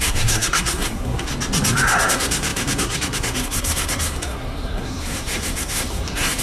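Fine-grit sanding stick scrubbed in quick back-and-forth strokes over dried spot putty on a plastic toy pistol, with a brief pause about four seconds in.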